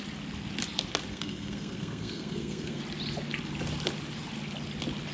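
Rain falling on the river around a small boat: a steady patter with scattered sharp ticks of single drops landing close by.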